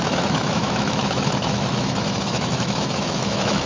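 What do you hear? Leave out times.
Supercharged, nitro-burning engine of a front-engined AA/Fuel dragster running loud and steady at the starting line.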